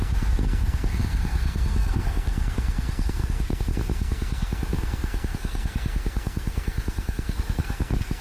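A low rumble with a fast, even pulse, steady throughout, under faint distant voices.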